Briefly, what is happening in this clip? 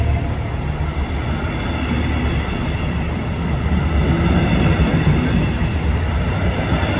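A double-deck regional train hauled by a class 245 diesel locomotive rolls past and pulls away: a low rumble of engine and wheels on the rails.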